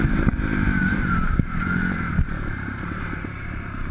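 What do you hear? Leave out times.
Suzuki RM-Z250 motocross bike's single-cylinder four-stroke engine ridden hard on a dirt track, its pitch climbing as the throttle opens and falling back between, several times over. Heard onboard, close to the bike.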